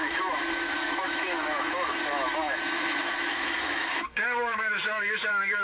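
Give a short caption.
Galaxy DX-2547 CB base station's speaker receiving a distant station.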